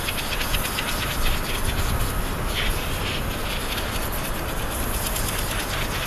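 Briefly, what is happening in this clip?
Distant jet engine noise from a Boeing 737-800's CFM56 turbofans as it starts its takeoff run, a low rumble under a steady hiss with rapid insect-like buzzing.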